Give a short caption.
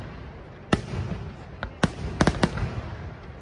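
Aerial fireworks shells bursting overhead: a dozen or so sharp bangs at irregular intervals.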